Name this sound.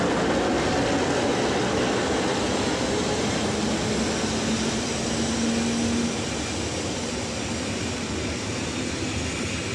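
train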